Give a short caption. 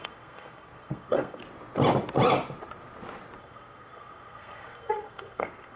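Scattered knocks and clicks of hard plastic as a toddler handles a ride-on toy car.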